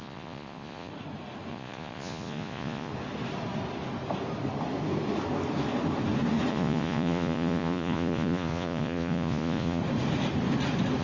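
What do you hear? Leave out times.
Red-and-white ŽSR passenger coaches rolling past close by.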